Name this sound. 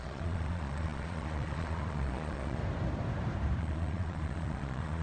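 traffic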